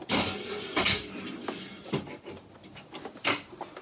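A few sharp plastic clicks and light handling noises at a Toyota sewing machine's needle and bobbin area as a bobbin is fitted, with no stitching; the loudest click comes about a second in.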